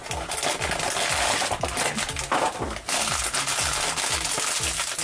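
Cardboard blind box flaps rustling, then a metallised foil blind bag crinkling and crackling as hands work it open.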